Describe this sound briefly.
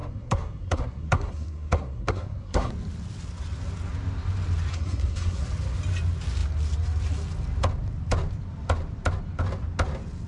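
Heavy cleaver chopping roast duck on a thick round chopping block.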